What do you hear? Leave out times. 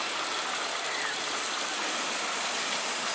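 Compact portable steel coaster car rolling along its track through the helixes, a steady rumbling rattle of wheels on steel rails.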